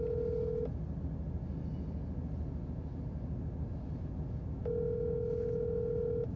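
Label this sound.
phone ringback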